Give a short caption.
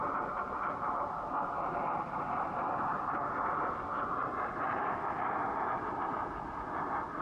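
Wind rushing over a weather balloon payload's onboard camera, with faint wavering whistle-like tones.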